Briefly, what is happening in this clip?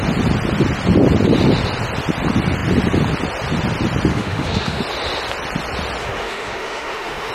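Wind gusting over the camera microphone outdoors, a low rumbling buffet that comes and goes.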